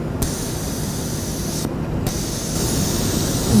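A steady, faint hiss in an otherwise quiet procedure room; the high part of the hiss cuts out briefly near the start and again about two seconds in.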